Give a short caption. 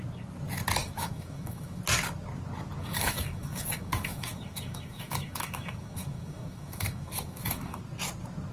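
Small craft scissors snipping die-cut words out of a brown card sheet: faint, irregular short snips.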